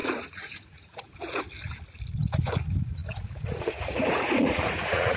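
Shallow river water splashing as a person wades through it: a few short splashes at first, then heavier, continuous splashing from about one and a half seconds in, loudest near the end.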